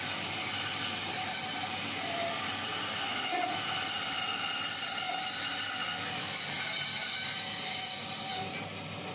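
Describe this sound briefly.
Bandsaw cutting through a thick block of hardwood: a steady, loud whine of the blade and motor with a hiss of sawdust.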